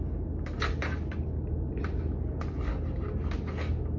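Hands unrolling and pressing soft cinnamon roll dough into a metal baking pan: faint rustling with a few light, scattered taps and clicks.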